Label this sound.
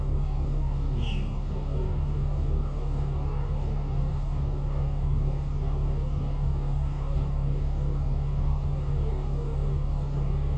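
bus engine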